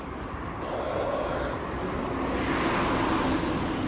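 A car passing on the road: its tyre and engine noise swells about a second in, peaks near three seconds and fades slightly toward the end.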